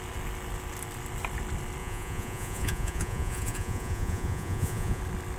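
Wind buffeting the microphone in a low, uneven rumble, over a faint steady hum, with a few light clicks.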